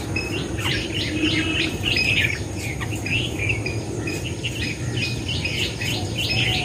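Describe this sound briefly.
Many short bird chirps and calls, repeated throughout, over steady outdoor background noise, with a few sharp ticks.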